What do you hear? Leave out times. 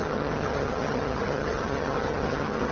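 Steady buzzing of honeybees around an open hive during a frame inspection.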